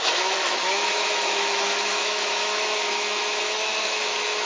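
Electric countertop blender running with liquid in the jar. Its motor whine dips and wavers briefly near the start, then holds at a steady pitch.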